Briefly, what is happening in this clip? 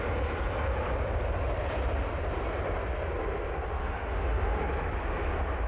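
Airbus A330 twin-jet engines running at high power as the airliner rolls down the runway.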